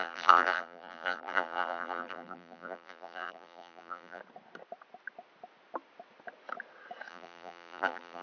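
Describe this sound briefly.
Water sloshing and gurgling around a camera at and just under the surface beside a kayak.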